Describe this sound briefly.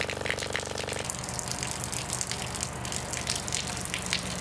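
A thin stream of water pouring from a hose and splattering, with a low, steady hum from the speaker that shakes the hose at a set tone.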